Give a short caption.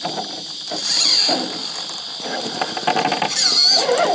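Radio-controlled rock crawler (modified Axial SCX10 with a 55-turn brushed motor on 2S LiPo), its motor and gears whining up and down in pitch as it crawls, with its tyres and chassis scraping and knocking over rocks. A steady high-pitched buzz runs underneath.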